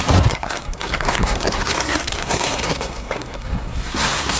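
Packaged cookies being handled: plastic wrapping rustling and crinkling with scattered small knocks, and a dull thump about half a second in.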